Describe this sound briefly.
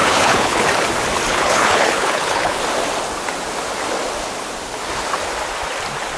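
Ocean waves breaking and washing ashore, the surf swelling and ebbing slowly.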